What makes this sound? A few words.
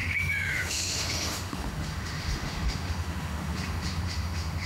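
bird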